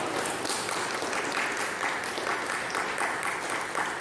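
Applause from a gathered audience: many hands clapping together, dying away near the end.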